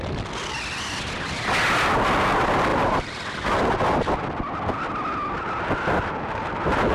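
Strong wind buffeting the microphone, surging in loud gusts, with a faint wavering whistle now and then.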